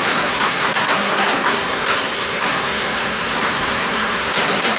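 Automatic bedding-sheet sewing line running on a factory floor: a steady machine hum with irregular light mechanical clicks and ticks, in small clusters.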